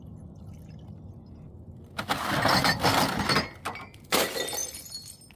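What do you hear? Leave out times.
A series of about nine drops from a height onto concrete paving slabs, each a sudden smash: liquid-filled balloons bursting and splashing, and glass breaking, with quieter gaps between the drops.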